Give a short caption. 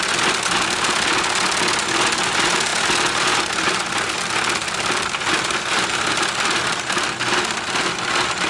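Horse-drawn sickle-bar mower, a Swedish Arvika Verken Viking BV-I, running as it cuts grass.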